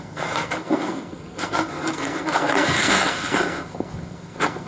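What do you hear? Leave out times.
Borzoi eating.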